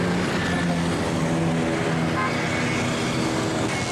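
Road traffic and vehicle engine noise heard from a vehicle in slow, congested city traffic, a steady hum with a low engine drone.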